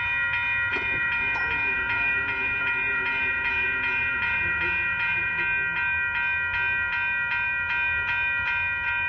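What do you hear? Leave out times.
Railway level crossing warning bell ringing without a break, its rapid, even strokes blending into a steady ring.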